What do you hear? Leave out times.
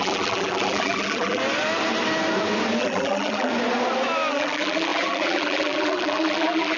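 A pack of single-seater racing cars pulling away and running past together: many engine notes overlap, each rising in pitch as the cars accelerate.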